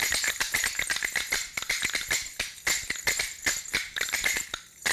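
Dasakathia wooden clappers (kathi) clacking in a fast, dense run of sharp clicks that stops suddenly at the end.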